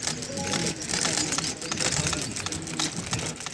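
Rapid, irregular clicking in quick runs, with faint murmuring voices underneath.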